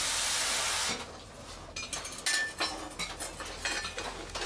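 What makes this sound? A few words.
quenching blade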